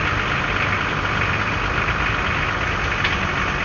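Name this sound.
diesel engine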